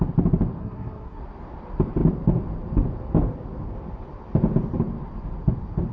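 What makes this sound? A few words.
fireworks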